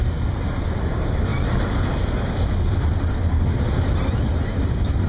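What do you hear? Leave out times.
Double-stack intermodal train's loaded well cars rolling past at close range: a steady low rumble of steel wheels on the rails.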